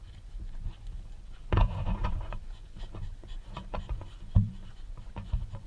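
A large bully kutta dog panting close by, with scattered scuffs and knocks, loudest about one and a half seconds in.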